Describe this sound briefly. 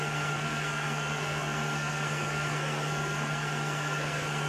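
Steady low hum and hiss of a small room.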